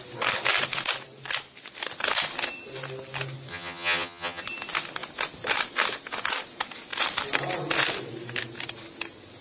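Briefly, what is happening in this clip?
A stickerless 3x3 plastic puzzle cube turned quickly by hand: rapid clusters of plastic clicks and scrapes as the layers snap round, with short pauses between runs of moves.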